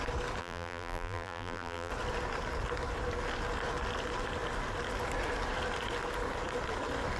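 Bicycle rolling along a trail: steady tyre and riding noise with a faint steady hum and a few small scattered clicks.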